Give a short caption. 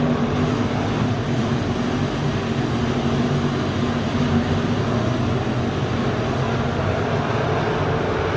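A field of crate-engine V8 dirt late model race cars running together at racing speed around a dirt oval.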